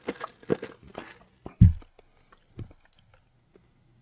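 A few faint scattered clicks and knocks, with one louder low thump just before two seconds in and a smaller knock a second later.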